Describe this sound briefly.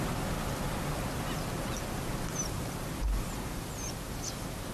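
African wild dogs giving short, high-pitched twittering squeaks.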